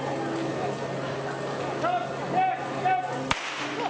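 A single sharp crack of a starting pistol about three and a half seconds in, the signal that starts a unicycle race. Short shouted calls come just before it.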